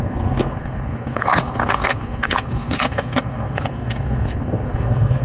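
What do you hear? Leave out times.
Steady high-pitched insect chirring, with scattered short clicks and knocks as a wooden pochade box is opened and set up on a tripod.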